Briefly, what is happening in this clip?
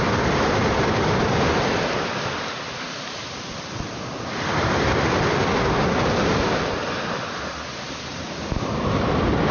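Small waves breaking and washing up a fine white shingle beach.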